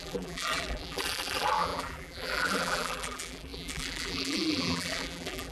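A man's hard breathing while lifting weights: several forceful exhales a second or two apart.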